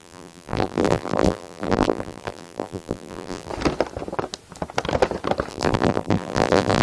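Plastic bag packaging crinkling and rustling in irregular bursts as it is handled, dying away shortly before the end.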